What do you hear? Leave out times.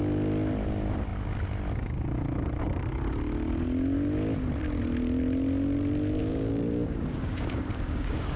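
Husqvarna SM 610 supermoto's single-cylinder four-stroke engine under way. The revs climb steadily several times over and drop sharply between climbs as it accelerates and shifts.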